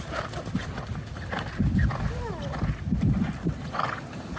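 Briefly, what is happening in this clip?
Hoofbeats of a horse cantering on a sand arena's footing, irregular thuds.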